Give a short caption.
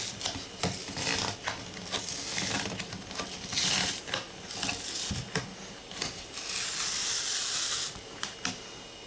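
Adhesive build-surface sheet being peeled slowly off a 3D printer's heated bed by hand.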